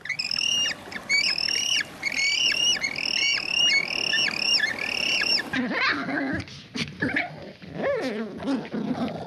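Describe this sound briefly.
A series of different animal calls.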